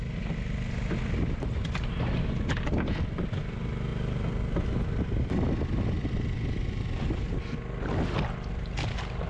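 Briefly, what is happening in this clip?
Fishing boat's engine running steadily with a low, even drone.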